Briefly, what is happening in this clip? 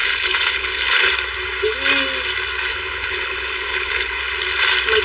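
Plastic packaging and clothing rustling and crinkling in short bursts as bagged garments are handled.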